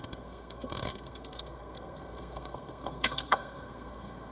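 Scattered small metallic clicks and clinks of hand tools and parts as an engine coolant temperature sensor is worked out of the engine, with a sharper click and a short high ring a little over three seconds in.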